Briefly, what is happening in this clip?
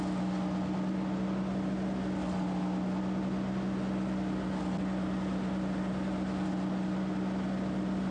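Tractor-driven forage blower running steadily while filling the silo with chopped alfalfa.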